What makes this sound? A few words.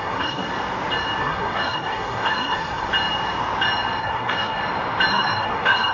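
train bell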